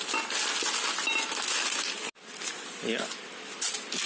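Newspaper and plastic parcel wrapping crinkling and tearing as it is pulled open by hand; the sound cuts off suddenly about two seconds in, and quieter rustling follows.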